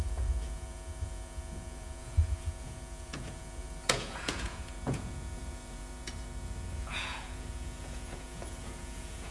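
A wooden plough prop being handled on a stage floor: a few thuds, knocks and short scraping swishes over a steady low hum.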